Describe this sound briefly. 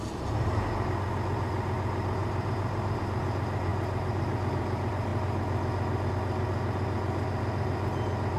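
JR Shikoku 1000 series diesel railcar idling.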